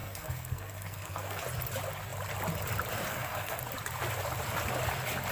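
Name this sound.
waves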